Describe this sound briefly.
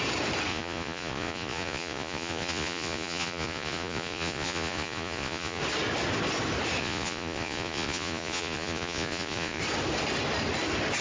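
Freight car wheels rolling past close by, a loud steady clatter of wheels over the rail joints.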